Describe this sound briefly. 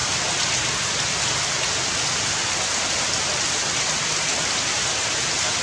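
Steady rain falling on forest foliage.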